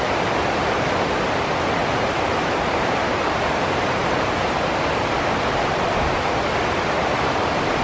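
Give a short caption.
Rocky stream rushing and splashing over small cascades, a steady, unbroken rush of water.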